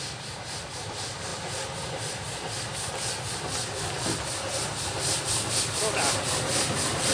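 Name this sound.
steam locomotive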